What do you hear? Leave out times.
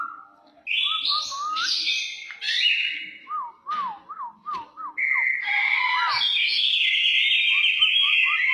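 Caged kepodang coklat (brown oriole) singing loud, varied whistled phrases in the energetic 'aggressive' style, with fast runs of repeated rising notes.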